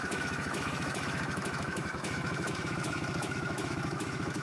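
IZH motorcycle's two-stroke engine idling steadily, a fast, even, loud putter.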